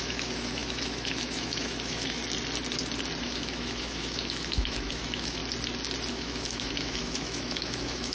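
Eggplant omelette (tortang talong) frying in hot oil in a pan: a steady sizzle with many small crackles and pops, and a light bump about halfway through. The sizzle cuts off suddenly near the end.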